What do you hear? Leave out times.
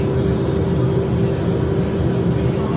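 Steady background hum over a low rumble.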